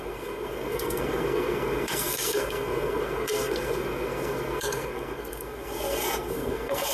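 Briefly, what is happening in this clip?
Stirring and scraping of a thick lentil soup in a stainless steel pot, with several sharp clicks of utensils knocking against the pot.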